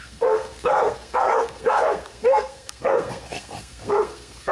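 Young hog-dog puppies barking steadily, about two barks a second, baying a hog.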